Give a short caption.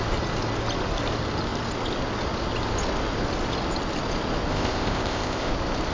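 Strong gusty wind buffeting the microphone during a bike ride: an uneven low rumble over a steady rushing noise.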